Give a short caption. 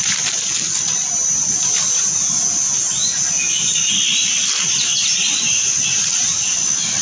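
Steady high-pitched insect drone.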